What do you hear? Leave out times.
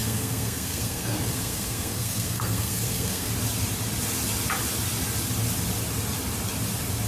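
Tomahawk steak and seafood sizzling steadily on a hot teppanyaki griddle, with a few sharp clicks and scrapes of a metal spatula and knife on the steel plate.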